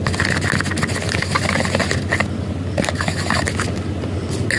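Freshly activated slime being stirred and lifted with a plastic spatula in a plastic cup: faint, irregular clicks and crackles, with a few sharper clicks.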